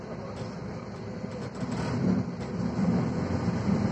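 Cabin noise of a Volvo 7000A articulated city bus under way: a steady low engine and road rumble that grows louder about halfway through, with a few light rattles from the body.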